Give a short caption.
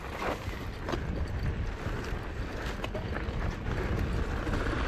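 Wind buffeting the microphone of a moving mountain bike, over tyres rolling on a dirt singletrack, with scattered clicks and rattles from the bike.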